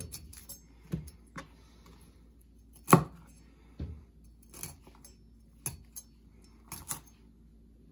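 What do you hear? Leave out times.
A chef's knife cutting broccoli florets off the head on a plastic chopping board: irregular sharp knocks of the blade against the board.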